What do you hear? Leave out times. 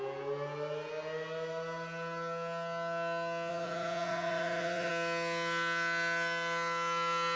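ACA Allertor 125 rotating warning siren.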